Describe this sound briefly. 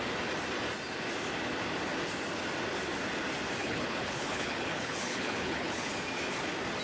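Double-stack intermodal container train rolling past close by: the steady, loud noise of its well cars' wheels on the rail.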